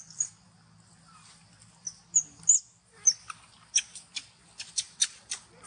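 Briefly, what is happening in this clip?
Macaque squeaks.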